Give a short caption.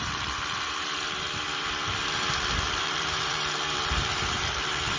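Cordless SDS hammer drill boring a 6 mm hole into concrete.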